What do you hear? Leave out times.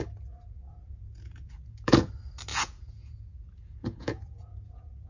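Scissors snipping into the edge of a piece of plain fabric, and the fabric being torn in short rips: a handful of sharp snips and rips.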